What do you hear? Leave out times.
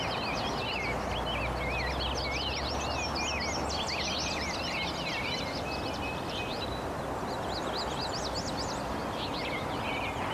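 Several songbirds singing at once, rapid twittering phrases coming and going in clusters, over a steady outdoor background hiss.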